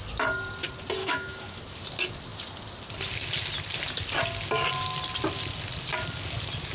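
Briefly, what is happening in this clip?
Diced pork fat (salo) frying in a cast-iron pan with a steady sizzle, while a wooden spatula knocks and scrapes against the pan in sharp clicks, some of them ringing briefly.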